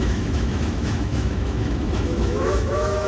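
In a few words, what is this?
train whistle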